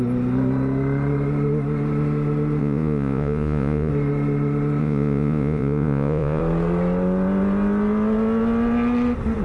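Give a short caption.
Kawasaki Ninja ZX-25R's 249 cc inline-four engine running under way. The engine note holds steady.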